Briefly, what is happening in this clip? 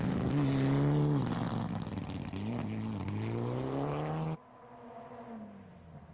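Rally car engine revving hard on a gravel stage, its pitch repeatedly climbing and dropping with gear changes and throttle lifts.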